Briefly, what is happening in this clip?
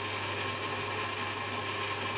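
Clicks and knocks of a brass workpiece and fixture being handled at a Myford lathe chuck.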